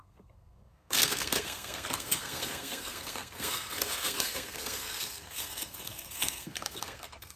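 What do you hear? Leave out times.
Hands rustling and crinkling candy packaging, with scattered small clicks and taps as hard candies and little sugar figures are picked up and set on a gingerbread house. It comes in bursts.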